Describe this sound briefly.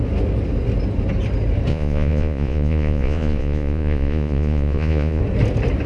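Kiddie train ride car running along its track: a steady low rumble with light scattered rattling clicks.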